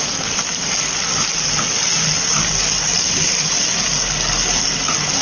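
Chopped onions, green chillies and ginger-garlic paste sizzling gently in oil in a nonstick pan, with a steady faint hiss and a few light scrapes of a wooden spatula stirring them. They are being sautéed until the raw smell of the ginger-garlic paste is gone.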